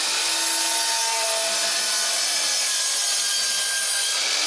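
DeWalt miter saw running at full speed, its blade cutting through a plastic cutting-board strip, a steady loud whine.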